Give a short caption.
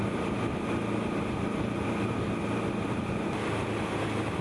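Sealine S34 motor cruiser under way at speed.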